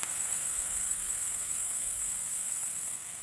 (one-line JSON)
{"title": "Zákoutí, Blatno, Czechia - Bílina soundscape with bumblebee", "date": "2019-08-04 14:35:00", "description": "Bumblebee next to the side creek of Bilina river", "latitude": "50.54", "longitude": "13.34", "timezone": "GMT+1"}